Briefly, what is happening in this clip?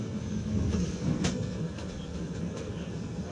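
NS ICM (Koploper) electric train running over station tracks, heard from inside the driver's cab: a continuous low rumble with scattered sharp clicks and knocks of wheels crossing rail joints and points.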